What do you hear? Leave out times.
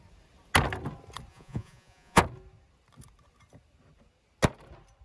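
Serrated knife faintly scraping and sawing against bone as meat is cut from a sheep's jawbone on a wooden board.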